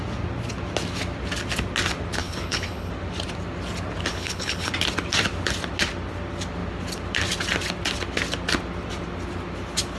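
A large deck of divination cards shuffled by hand: an uneven run of soft card slaps and flicks, sparse at first and busier from about the middle, with one sharper snap near the middle.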